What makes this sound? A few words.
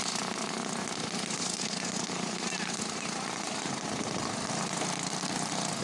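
kart engine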